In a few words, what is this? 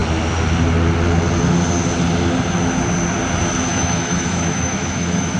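turboprop aircraft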